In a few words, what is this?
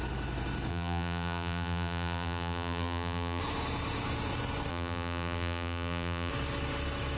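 truck engine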